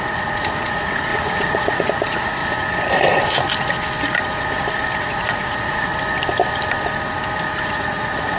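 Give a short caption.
Underwater ambience: a steady hum of several held tones.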